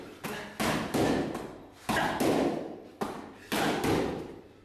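Boxing gloves punching focus mitts: about eight sharp smacks in quick combinations of two or three, each with a short ringing tail.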